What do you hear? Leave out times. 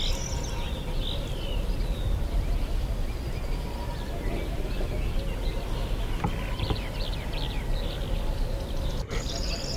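Several birds chirping and singing, with a couple of clicks of a steel knife and fork against a wooden plate.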